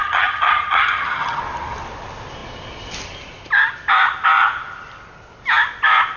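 Wild turkey calling: a run of about seven loud, rapid notes at the start, fading out by about a second in. Two shorter runs of three or four notes follow, one about halfway through and one near the end.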